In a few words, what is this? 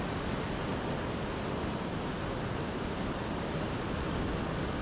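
ocean waves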